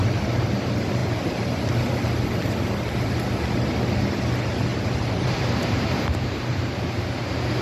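HO scale model trains running on the layout: a steady rumble with a constant low hum, and a few faint clicks near the end.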